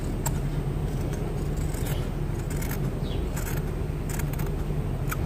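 Scissors snipping fabric: a few faint, short cuts at irregular intervals while trimming and notching a curved seam allowance.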